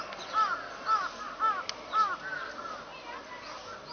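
Cheetahs chirping: a run of short, high, bird-like arched chirps about twice a second, fading after a couple of seconds.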